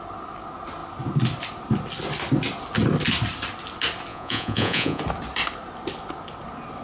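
A cat pouncing on and wrestling a plush kick toy on a wooden floor: a quick flurry of thumps, scuffs and scratches that starts about a second in and stops about five and a half seconds in.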